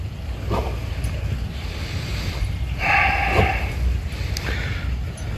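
A dog rubbing and rolling its face in the grass to get rid of skunk spray, with faint scuffing and sniffing. A short pitched sound comes a little past halfway.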